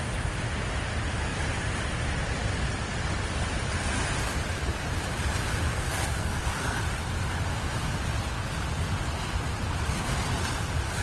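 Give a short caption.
Turbulent, foaming floodwater rushing and churning past, a steady loud rush.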